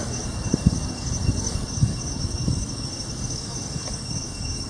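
Insects, crickets by their sound, chirping in a steady high repeating pulse, over a low rumbling background with a few short soft thumps.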